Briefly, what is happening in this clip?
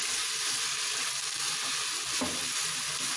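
Onion, carrot and pepper sizzling steadily in a frying pan while a wooden spatula stirs them.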